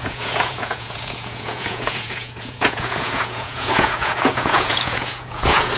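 Rustling and crinkling of a large rolled diamond painting canvas and its plastic release film as it is unrolled and handled, with a few light clicks. A faint steady low hum runs under it and stops near the end.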